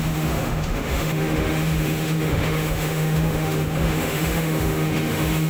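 Motorboat engine running steadily at cruising speed, a constant low hum, with water and wind rushing past the boat.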